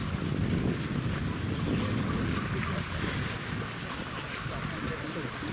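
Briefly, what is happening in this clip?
Wind buffeting the microphone outdoors, a ragged low rumble throughout, with faint voices of a walking crowd underneath.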